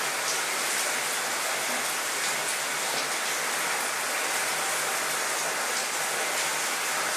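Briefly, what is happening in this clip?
Steady rain falling on a cruise ship's mostly metal balcony and railing. Drops patter and rattle on the metal over an even hiss of rain.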